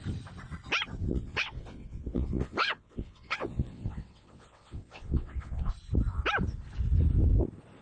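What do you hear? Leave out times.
Pomeranian puppy barking in short, sharp, high-pitched yaps, about eight spread out, alarmed by a ring-toss toy that scares him.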